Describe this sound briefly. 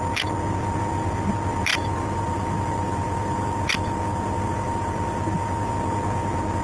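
Computer mouse button clicks: about a dozen single sharp clicks at irregular intervals, over a faint steady tone and hiss.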